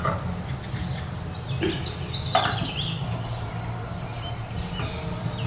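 A wrench, then a ratchet, clinking on a rusted nut on a parking-brake part held in a bench vise as the nut is worked loose, with two sharp metal clicks, about half a second and two and a half seconds in, over a steady low hum. Short high chirps come between about one and a half and three and a half seconds in.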